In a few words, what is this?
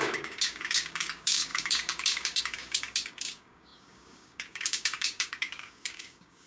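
spray can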